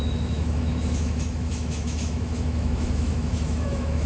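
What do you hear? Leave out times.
Mercedes-Benz O-500U city bus's Bluetec 5 diesel engine running at a steady low drone, with light clicks and rattles over it at times.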